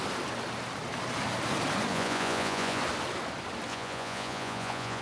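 Sea surf: a steady rush of waves washing onto a shore, swelling slightly midway and cutting off abruptly at the end.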